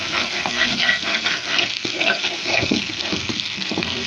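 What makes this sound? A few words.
frying meat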